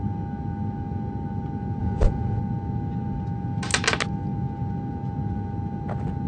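Vending machine's steady electrical hum, with a single sharp click about two seconds in and a brief metallic clinking about three and a half seconds in.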